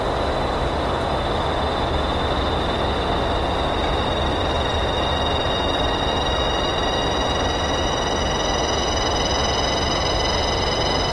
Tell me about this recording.
In the woods, Sound of insects, Wind, Zoom H2n MS +XY